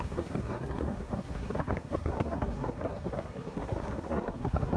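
Wind buffeting the microphone in uneven gusts aboard a sailboat under way, with water washing along the hull.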